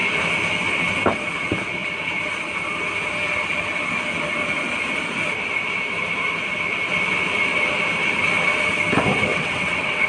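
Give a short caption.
Sawmill band saw running with a steady, loud high-pitched whine, with a few short knocks of wood against the machine.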